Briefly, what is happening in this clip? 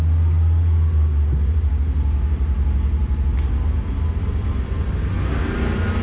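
Power wheelchair driving along a hard floor: a loud, steady low rumble from its drive motors and wheels, picked up by a camera mounted on the chair.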